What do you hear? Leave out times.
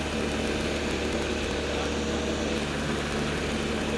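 L-13 Vivat motor glider's piston engine and propeller running steadily at takeoff power just after lift-off, heard from inside the cockpit as a loud, even drone.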